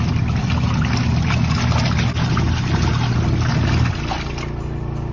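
Giantex portable twin-tub washing machine running its wash cycle: a steady motor hum under water swishing and sloshing as the clothes churn in the tub. About four seconds in, the churning and the louder part of the hum drop off, leaving a lower hum.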